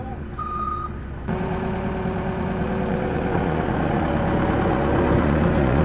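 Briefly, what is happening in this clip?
Tracked skid-steer loader's diesel engine running.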